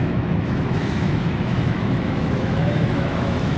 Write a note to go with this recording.
Recorded with a pair of DPA 4060s and a Marantz PMD661